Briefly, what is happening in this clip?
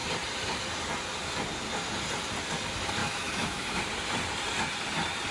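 Hunslet 14-inch saddle tank steam locomotive hissing steam steadily and loudly as it works past hauling carriages, the carriages rolling on along the track.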